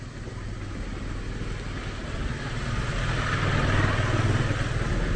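Small motorcycle passing along the lane, its engine getting louder and closest about three and a half seconds in, then easing off.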